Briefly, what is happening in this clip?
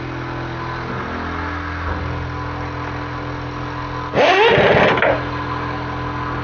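CNC milling machine running.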